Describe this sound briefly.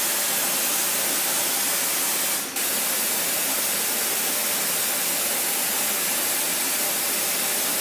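High-speed CNC milling of tough-pitch copper with a small DLC-coated carbide ball end mill.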